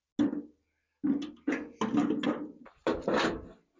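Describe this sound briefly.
Wood and steel knocking at a rusty steel chiminea as firewood is laid into the fire: scattered single knocks.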